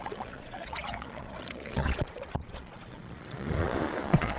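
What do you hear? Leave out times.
Water sloshing and splashing around a camera held at the surface as a snorkeler swims through shallow river water, with wind on the microphone.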